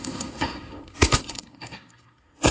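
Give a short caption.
Shotguns firing at birds overhead, two hunters shooting.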